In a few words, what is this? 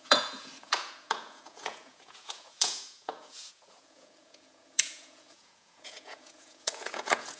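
plastic handling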